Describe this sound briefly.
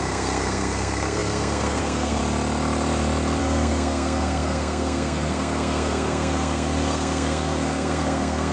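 Motorcycle engine of a France Rider dirt-bike-style bike running under throttle while riding uphill, heard close up from the handlebars.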